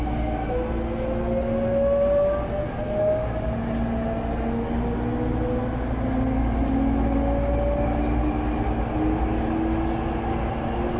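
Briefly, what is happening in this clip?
Hankyu 8300 series electric train's Toyo GTO-thyristor VVVF inverter and traction motors whining as the train accelerates.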